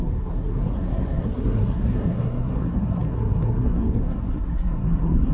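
Cabin sound of a Nissan Skyline R32 GTS-t's RB20DET twin-cam turbocharged straight-six accelerating at expressway speed: a steady low rumble of engine and road noise.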